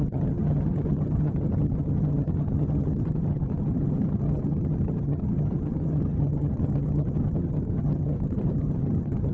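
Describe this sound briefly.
Airbus A320 cabin noise during the takeoff roll: a loud, steady low rumble of the twin jet engines at takeoff power and the aircraft rolling down the runway.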